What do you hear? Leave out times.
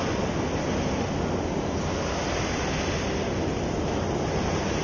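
Steady rushing noise with no clear pitch or rhythm.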